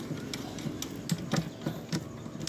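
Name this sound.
fan mounting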